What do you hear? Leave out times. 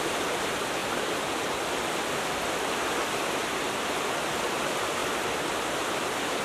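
River water rushing steadily over rocks and around a stone bridge pier: a fast, shallow stretch with white water.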